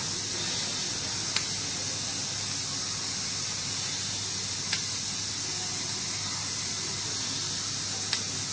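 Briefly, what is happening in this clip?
Steady hiss over a low hum from a robotic arc-welding cell.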